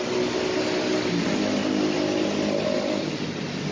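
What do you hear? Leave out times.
Night city-street traffic.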